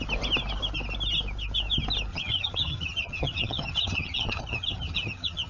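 A flock of young broiler chicks peeping continuously, many short, high cheeps overlapping.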